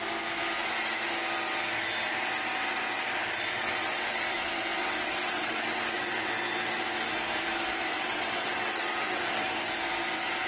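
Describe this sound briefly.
Hoover Platinum Collection cordless stick vacuum running, a steady motor whine with a hum under it as it is pushed over a hardwood floor.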